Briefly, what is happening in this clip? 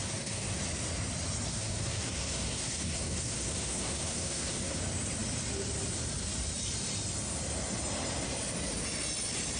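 Double-stack container train of well cars rolling past: steady rumble and clatter of the wheels on the rails, with thin high-pitched wheel-flange squeal from the cars taking the curve.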